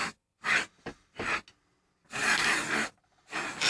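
Smooth steel rods being pushed through linear bearings, heard as a series of short, uneven gritty sliding sounds. The longest lasts nearly a second, about two and a half seconds in.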